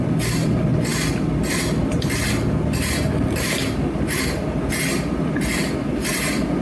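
A person chewing strawberries: soft, even chewing sounds a little under two a second, with a few tiny clicks.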